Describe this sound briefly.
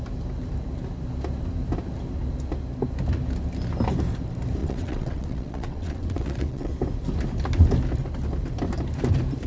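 Off-road vehicle's engine running steadily at crawling speed, heard from inside the cabin.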